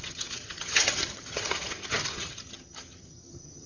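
Thin clear plastic packaging bag crinkling and rustling as hands open it and pull a drawstring pouch out, in irregular crackles that are busiest in the first couple of seconds and die down near the end.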